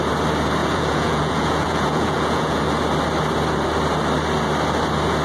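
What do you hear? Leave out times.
Steady rain falling on a wet balcony table and railing, blended with the even rush of ocean surf into one unbroken hiss.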